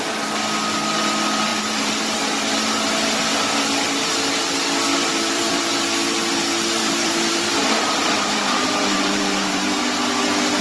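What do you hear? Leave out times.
A 7.5 kW three-phase electric hammer mill with a 3 mm screen, running steadily while grinding woodchip, its blower pushing the milled material out through a flexible hose. It makes a loud, even rushing noise with a steady hum and whine whose pitch shifts slightly a few times.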